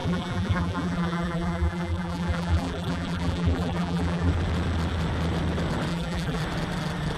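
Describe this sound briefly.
Walkera QR X350 quadcopter's four motors and propellers whirring up close, heard from the camera on the drone in flight.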